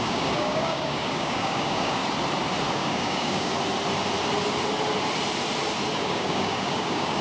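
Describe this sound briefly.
Heavy city traffic on a multi-lane road: a steady, loud roar of car, van and bus engines and tyres, with engines rising in pitch now and then as vehicles pull away.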